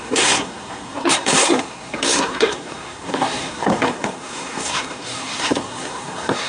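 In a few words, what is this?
car seat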